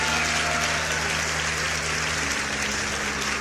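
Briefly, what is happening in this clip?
A crowd applauding.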